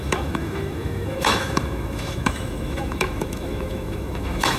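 Tennis ball struck with a racket during volley and overhead practice: a series of sharp pops, the loudest about one and a half seconds in and near the end, with fainter hits between.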